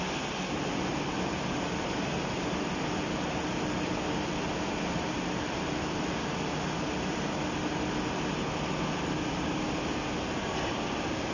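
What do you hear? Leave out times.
Zichai marine diesel engine running steadily just after being air-started, a constant heavy mechanical drone.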